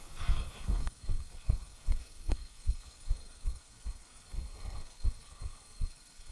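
Footsteps of a player moving through an indoor airsoft field, picked up as low thuds on the body-worn camera at about two to three a second. A few sharp clicks are heard among them.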